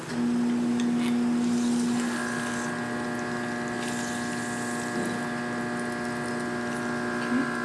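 Steady electrical hum from an appliance: one low tone, joined about two seconds in by several higher tones, all cutting off together at the end.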